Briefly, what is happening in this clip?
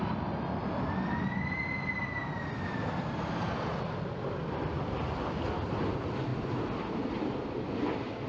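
Boeing 747-400 freighter on short final, its four turbofans running with a steady rumble. A high engine whine rises and falls several times as thrust changes.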